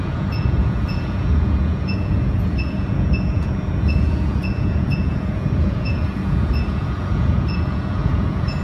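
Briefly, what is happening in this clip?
Jewelry laser welding machine running with a steady low hum from its cooling fan and pump.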